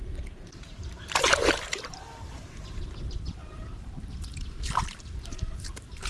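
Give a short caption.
Shallow muddy pond water splashing in several irregular bursts as hands grope inside a woven bamboo plunge-basket fish trap to catch a snakehead fish.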